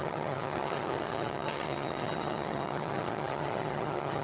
Ленинский пр-т., Москва, Россия - Leninsky Prospekt metro station
At the exit (inside) of the lobby of the Leninsky Prospekt metro station. You can hear the esclator working, the turnstiles opening, the train coming, people talking to each other, the loudspeaker asks everyone to be careful.